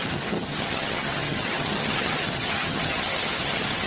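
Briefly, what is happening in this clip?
Cyclone-force wind rushing through palms and trees as a loud, unbroken noise, with gusts buffeting the microphone in irregular low rumbles.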